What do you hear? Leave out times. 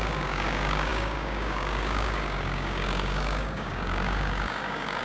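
Ford farm tractors' diesel engines running steadily under load as they blade and plough soil.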